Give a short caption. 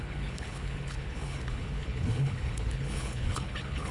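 Car engine idling, a steady low hum heard inside the cabin, with a few sharp light clicks from hands handling a fishing lure.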